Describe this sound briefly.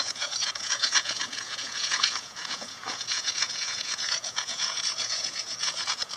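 A cedar spatula being sanded with a rock used as a sanding block: fast back-and-forth rasping strokes of stone on wood.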